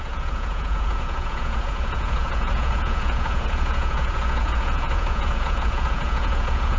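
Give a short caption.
Several Sodi RT8 rental karts' four-stroke engines running in a pack at low throttle, growing slowly louder.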